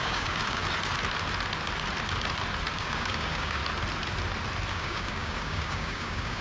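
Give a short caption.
HO-scale model trains running on sectional track: a steady rattling hiss of metal wheels rolling over the rails and joints.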